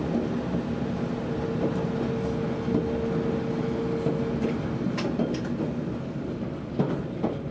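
QR 2000 class diesel railmotor running along the line, heard from inside the cab: a steady rumble of engine and wheels on rail, with a steady hum that stops about halfway through. A few sharp clicks and knocks follow near the end.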